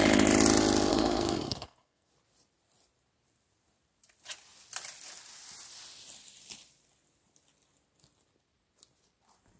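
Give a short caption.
Small handheld chainsaw cutting upright olive branches, its motor pitch swooping up and down as it revs and bites into the wood.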